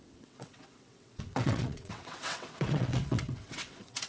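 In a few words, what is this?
timber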